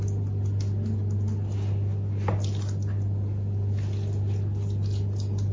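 Hands pressing and spreading raw minced-meat filling over rolled pide dough: faint soft squishing and light pats, over a steady low hum.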